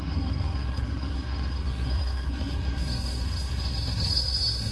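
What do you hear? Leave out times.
BNSF diesel locomotive's multi-note air horn sounding long, long, short, long, the standard grade-crossing signal, over the steady rumble of the approaching engines.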